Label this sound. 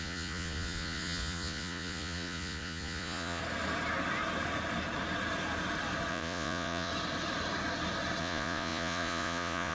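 steam locomotive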